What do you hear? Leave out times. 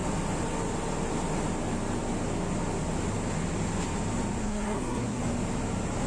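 Loud, steady engine-room noise from other running diesel generator sets and machinery: a continuous low drone with a faint whine over it.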